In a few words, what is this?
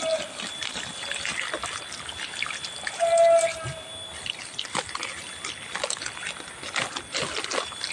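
ash pouring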